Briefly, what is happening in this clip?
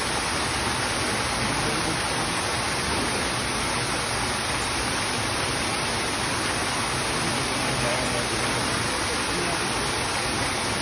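Steady rushing of a waterfall pouring into a pool.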